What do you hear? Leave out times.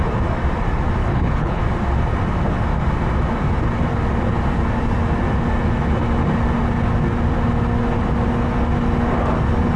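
Running sound inside a JR East E721-series electric train car (KuMoHa E721) between stations: a steady rumble of wheels on rail at an even pace.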